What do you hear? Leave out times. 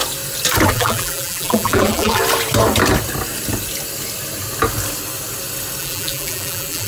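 Tap water running steadily into a stainless steel bowl of water while peeled cassava pieces are rubbed and turned by hand in it.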